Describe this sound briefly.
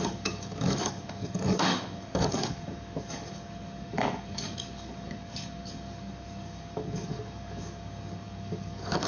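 Kitchen knife chopping a carrot on a plastic cutting board.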